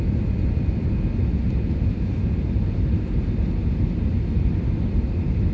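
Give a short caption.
Steady cabin noise of an Airbus A320 jet airliner climbing after take-off: a deep, even rumble of the jet engines and rushing air, with a faint high whine.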